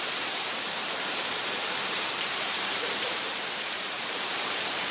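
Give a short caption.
Steady rushing hiss of running water.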